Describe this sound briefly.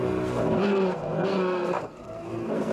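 Electric motor of a radio-controlled model boat spinning its propeller, running with a whine whose pitch rises and falls.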